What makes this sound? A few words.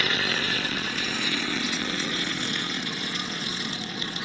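vehicle engine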